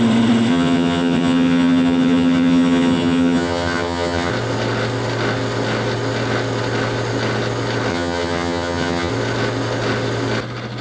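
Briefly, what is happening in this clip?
Metal lathe running with a steady hum while drilling and turning a white PTFE (Teflon) workpiece.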